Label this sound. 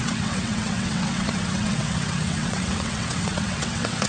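ambient noise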